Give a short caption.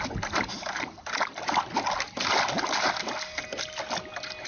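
A Boston Terrier pawing and digging at the water of a shallow plastic kiddie pool: repeated, irregular splashing and sloshing.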